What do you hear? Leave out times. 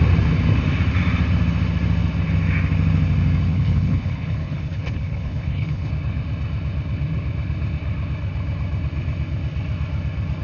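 Harley-Davidson Fat Boy's V-twin engine running as the bike is ridden.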